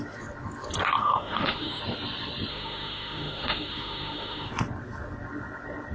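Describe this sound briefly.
A few clicks from handling and pressing the fire button of an Innokin iTaste VTR e-cigarette.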